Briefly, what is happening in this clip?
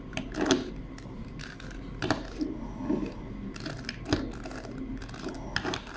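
Plastic 3x3 Rubik's cube turned by hand, its layers clicking and clacking irregularly as each move snaps into place, with a few louder clacks scattered throughout.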